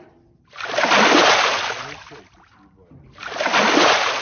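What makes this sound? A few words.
water splash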